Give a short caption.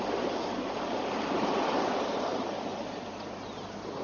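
Recorded forest soundscape.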